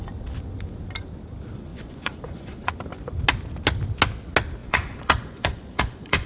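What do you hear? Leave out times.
Adventure Sworn bushcraft knife chopping into a wooden stick.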